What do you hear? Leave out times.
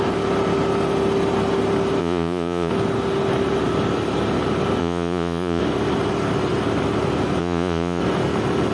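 A motor vehicle's engine running with road noise while driving along at a steady pace.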